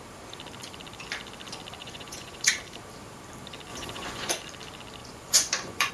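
Crab legs being cracked and picked apart by hand: a few sharp snaps of shell, three of them close together near the end, with soft wet squishing from butter-coated fingers and meat.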